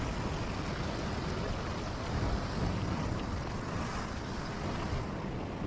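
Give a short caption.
Sea surf washing and breaking over a rock ledge.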